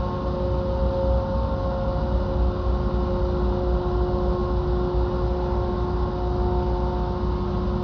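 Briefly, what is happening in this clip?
Container ship MOL Empire passing close by, giving off a steady low rumble with a droning hum of several held tones.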